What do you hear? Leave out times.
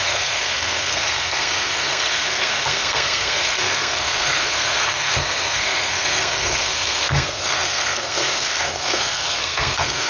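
Diced meat and vegetables (potato, carrot, onion, zucchini) sizzling steadily in a wok as they are stir-fried together, with a few sharp knocks of the spatula against the pan.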